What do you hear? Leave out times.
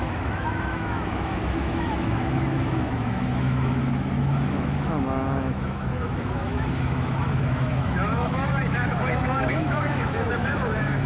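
Several school bus engines running hard as the buses race round the track, a low drone whose pitch shifts up and down, with people's voices talking over it.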